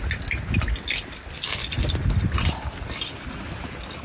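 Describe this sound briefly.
Water dripping in quick, irregular drops, with a few dull low thumps.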